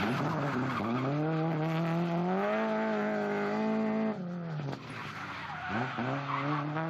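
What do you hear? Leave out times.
Lada VFTS rally car's engine revving hard, its pitch climbing and falling several times as it goes through the gears.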